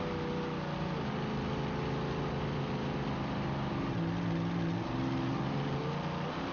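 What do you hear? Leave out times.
Supercharged, fuel-injected 427 Chevy big-block V8 of a V-drive circle-racing boat running hard at racing speed, heard onboard. Its pitch dips and climbs back several times as the throttle comes off and goes back on through the turns, over steady rushing wind.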